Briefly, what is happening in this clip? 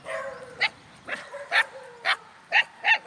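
Puppies yipping.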